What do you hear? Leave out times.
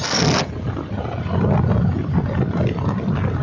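Wind rushing over the microphone on a moving motorcycle, mixed with engine and road noise.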